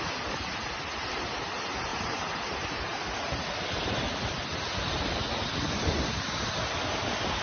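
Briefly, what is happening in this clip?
Waterfall rushing steadily into its pool, with wind buffeting the microphone in uneven low gusts.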